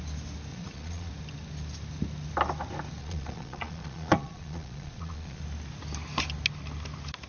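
Red plastic key being fitted and turned in a battery disconnect switch: rattles and sharp clicks, the loudest about halfway through as the switch is turned to connect the battery. A low hum runs underneath and stops shortly before the end.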